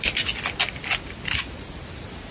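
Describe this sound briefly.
Light metallic clicks and ticks as a pointed metal tool pokes at the planetary gears and carrier inside the Makita DF001G drill gearbox, in two short flurries.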